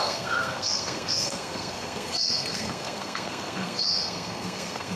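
A bird calling with short, high chirps repeated every second or two, over a quiet outdoor background.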